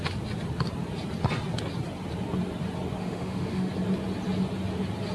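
Outdoor background with a steady low hum and a few light knocks in the first two seconds.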